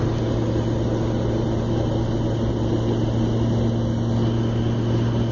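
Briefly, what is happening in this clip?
In-cab drone of a 2005 Chevrolet Silverado's 6.6-litre LLY Duramax V8 turbo-diesel cruising under way, mixed with road noise.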